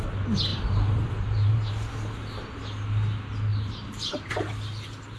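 Small wild birds giving short, high chirps now and then over a steady low hum.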